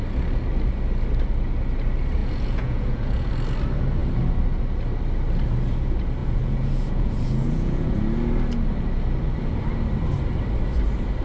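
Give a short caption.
Ford Bronco driving on an off-road trail: a steady, continuous low engine and drivetrain rumble.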